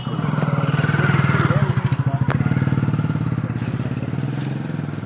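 A motorcycle engine passing close by: it swells over the first second or so and then fades away slowly, with one sharp click about halfway through.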